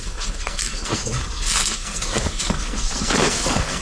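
A climber's shoes and hands scuffing and tapping on the rock of a steep boulder, with a couple of short hissing breaths of effort.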